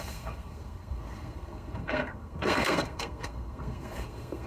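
A hand tool being picked up and handled: a short rustle, then a clatter with one sharp knock about three seconds in and a few light clicks after it.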